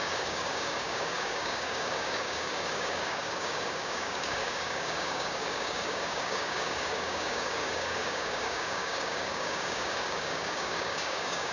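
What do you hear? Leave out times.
Steady, even rushing noise that never changes in level, with no distinct events in it.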